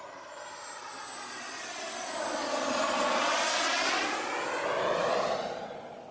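Turbine engine of a radio-controlled Sebart Avanti S model jet making a close pass: a rushing jet noise with a high turbine whine that swells to its loudest about two and a half to four and a half seconds in, the whine rising and dipping in pitch, then fades away near the end.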